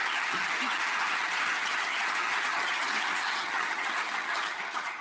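Audience applauding, a dense run of clapping that dies away near the end.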